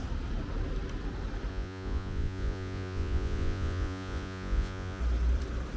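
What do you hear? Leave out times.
Road traffic.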